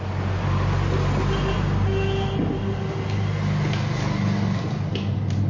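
A motor vehicle engine running steadily, a low even hum with road-traffic noise.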